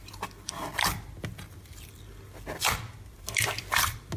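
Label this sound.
slime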